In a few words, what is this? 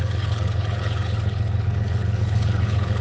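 locomotive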